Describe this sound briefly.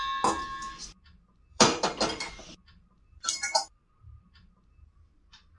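Stainless-steel pots and utensils clattering and clinking on a kitchen stove.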